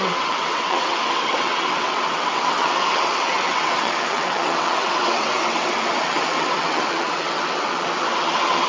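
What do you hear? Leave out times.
Taroko Express TEMU1000 electric multiple unit rolling slowly past at the platform: a steady running rush with a constant high whine over it.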